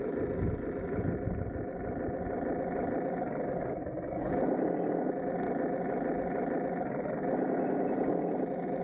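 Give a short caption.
Tamiya M26 Pershing radio-controlled model tank driving, its simulated engine note steady and mechanical with the whir and clatter of its drive and tracks.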